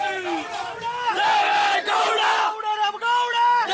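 Crowd of men shouting political slogans together, several voices overlapping in long, drawn-out shouts.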